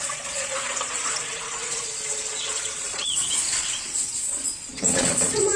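Water running steadily into an enamel pot of peeled potatoes, followed about four and a half seconds in by a louder clatter as the pot is handled.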